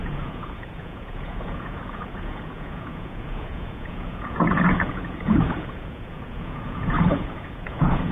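Canoe paddle strokes in calm lake water: a quiet first half, then four soft splashes and drips in the second half as the blade dips and pulls.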